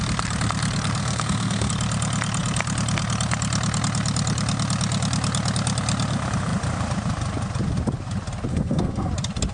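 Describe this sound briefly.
Baby Ace light plane's engine and propeller running at a steady low power, growing gradually louder as the plane comes closer.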